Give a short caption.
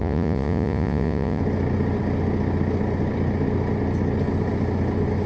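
A 2001 MCI D4000 coach's Detroit Diesel Series 60 engine running steadily.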